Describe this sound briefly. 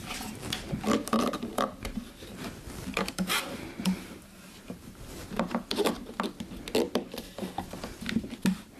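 Rubber bandsaw tyre being pressed into the groove of a metal 14-inch bandsaw wheel as the wheel is turned by hand on its axle: irregular knocks and rubbing of rubber, hands and metal.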